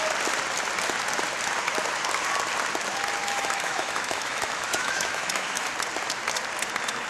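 Audience applauding: a dense spread of many people's clapping.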